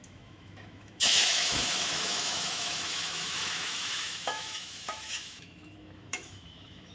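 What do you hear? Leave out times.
Boiled dal poured into a kadai of hot oil with tempered cumin seeds, bay leaves and dried red chillies.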